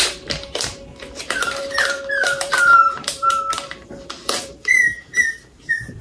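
Maltese puppy whimpering: a string of short, high, falling whines from about one and a half seconds in, then two more near the end, over light clicks of cards and packs being handled.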